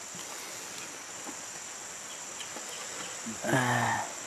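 Steady high-pitched insect chorus of crickets or cicadas trilling. A short vocal sound from a person, the loudest thing here, comes about three and a half seconds in.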